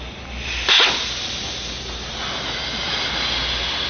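Air escaping from a leather soccer ball's inner rubber bladder as a craft knife punctures it. There is a sharp burst of escaping air about a second in, then a steady hiss as the ball deflates.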